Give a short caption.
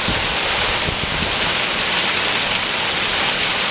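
Heavy rain mixed with marble-size hail pouring down, with water gushing from a downspout onto a flooded lawn: a loud, steady hiss.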